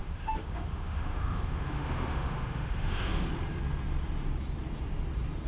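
Toyota Avanza's engine and tyre noise heard from inside the cabin while driving, a steady low rumble, with a brief hiss about three seconds in.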